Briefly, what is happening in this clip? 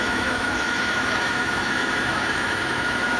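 Ikegai NB130P CNC horizontal boring mill running. It makes a steady high whine over a broad rushing hiss.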